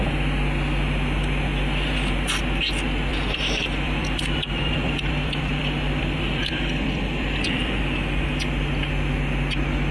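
A steady background hum and hiss, with scattered sharp clicks of wooden chopsticks picking among shells on a tray.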